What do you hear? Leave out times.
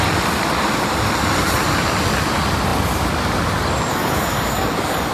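City street traffic.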